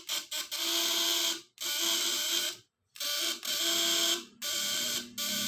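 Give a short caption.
Homemade 12-volt fish-shocker inverter buzzing loudly as its vibrating contact-breaker points drive the coil, with a light bulb as its load.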